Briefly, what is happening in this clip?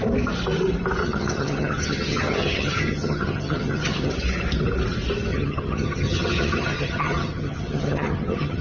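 Kitchen faucet running into a sink while a chimpanzee splashes and moves about in the water, with a few sharp splashes.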